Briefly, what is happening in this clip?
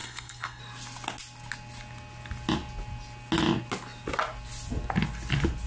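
Scattered plastic clicks, taps and rattles of a handheld GPS unit being handled: AA batteries pulled from its compartment and the battery cover fitted back.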